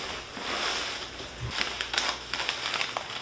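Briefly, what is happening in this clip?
Shredded newspaper packing rustling and crinkling as hands dig through it and pull out a newspaper-wrapped plant, with many small irregular crackles.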